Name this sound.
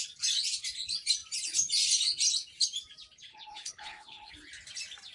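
birds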